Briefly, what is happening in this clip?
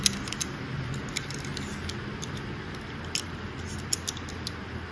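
Scattered light clicks and taps from fingers handling a small die-cast Tomica Premium Lamborghini Diablo SV model car as it is turned in the hand, over a low steady hum.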